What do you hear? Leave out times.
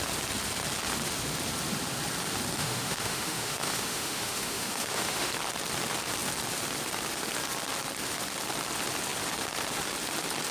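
Heavy rain falling, a steady hiss of rain on the wet road.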